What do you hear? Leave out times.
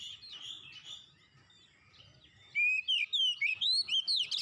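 Oriental magpie-robin singing.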